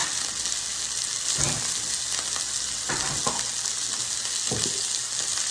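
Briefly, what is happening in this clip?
Chicken breasts sizzling in oil in a skillet as they brown, a steady hiss. A few soft knocks sound in the background.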